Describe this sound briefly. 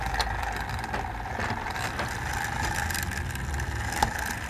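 Roullet-Decamps walking peacock automaton's mechanism running with a steady whirring hum over a low rumble.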